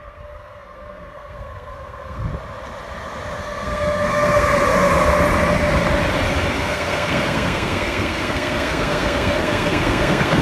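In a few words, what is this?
freight train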